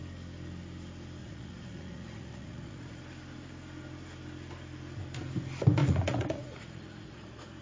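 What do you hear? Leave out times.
A steady low machine hum.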